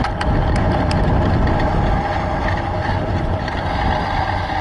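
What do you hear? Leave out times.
Wind buffeting a bicycle-mounted action camera's microphone over steady road and traffic rumble while riding through city streets.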